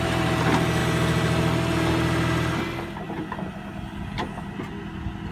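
Diesel engine of a John Deere tractor powering a Bull backhoe attachment, running hard and steady while the backhoe works. About three seconds in it drops to a quieter, lower running, with a single sharp knock a little later.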